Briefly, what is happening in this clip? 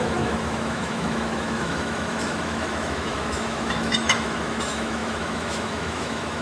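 Hydraulic press machine running with a steady hum and noise.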